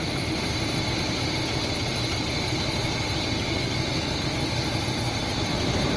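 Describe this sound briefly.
1982 GMC's 350 small-block Chevy V8 running with its engine fan, while STP motor treatment is poured down the open carburetor.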